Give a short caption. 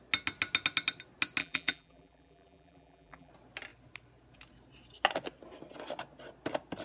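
A plastic spoon scooping coconut oil from its jar and tapping against a glass measuring cup.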